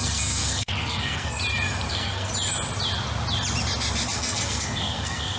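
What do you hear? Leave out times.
Backyard songbirds calling: series of short, quickly repeated down-slurred notes over a steady low hum.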